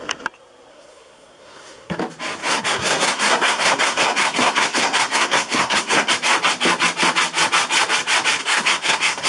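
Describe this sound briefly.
Long sanding block pushed back and forth by hand over hard-set EverCoat body filler, leveling the built-up ridge.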